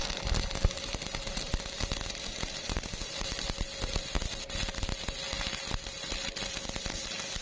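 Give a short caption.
Stick (shielded metal arc) welding a steel pipe joint.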